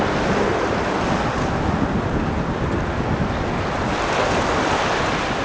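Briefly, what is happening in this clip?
Wind noise on the microphone over breaking surf and waves, a steady rushing.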